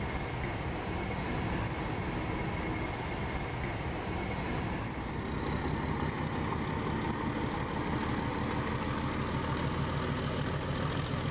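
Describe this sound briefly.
British Rail Class 31 diesel-electric locomotive's English Electric V12 engine running steadily.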